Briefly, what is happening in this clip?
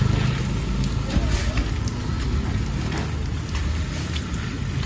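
A motorcycle riding away along a wet lane.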